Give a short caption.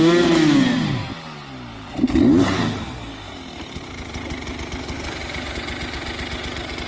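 Enduro dirt bike engines revving hard in repeated short bursts, the pitch rising and falling with each blip of the throttle, as the bikes fight for grip in deep mud.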